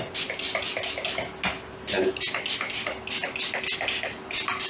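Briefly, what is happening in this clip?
Handheld spray bottle squirting a 50/50 water-and-alcohol mix onto a 3D printer build plate around printed parts to loosen them.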